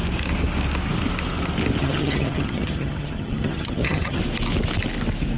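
LiAZ bus engine running: a steady low rumble, with scattered short clicks and rattles over it.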